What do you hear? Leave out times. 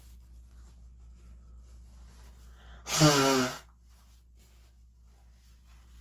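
A person sneezing.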